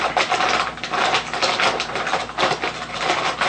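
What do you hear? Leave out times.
Hands rummaging through bags of soft-plastic fishing baits: plastic packaging rustling and clattering in quick, irregular clicks.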